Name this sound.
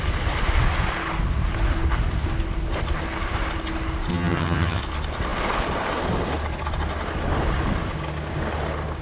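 skiing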